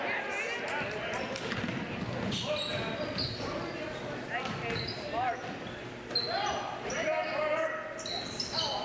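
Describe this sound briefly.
A basketball bouncing on a hardwood gym floor during play, with many short high sneaker squeaks and players and spectators shouting and chattering, all ringing in the gym hall.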